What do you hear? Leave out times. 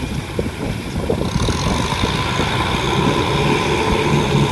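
Kubota M6040SU tractor's four-cylinder diesel engine running steadily under load as it works through a flooded rice paddy with a rotary tiller.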